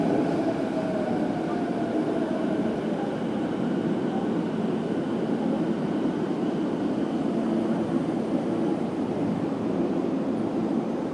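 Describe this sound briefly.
Subway train pulling into an underground station and slowing to a stop.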